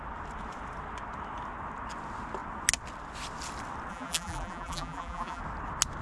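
Wind rumbling on the microphone outdoors, with a handful of light, sharp clicks in the second half.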